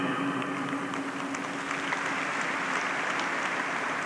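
Audience applause filling a large hall, a steady clatter of many hands that eases slightly near the end.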